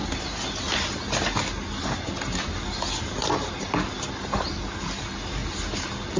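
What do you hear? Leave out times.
Printed paper notes being handled and turned, a string of irregular short rustles and taps, over a faint steady rainforest ambience.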